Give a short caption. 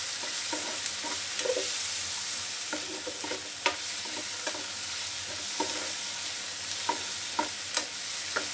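Onion and tomato sizzling as they fry in oil in a pan, a steady hiss.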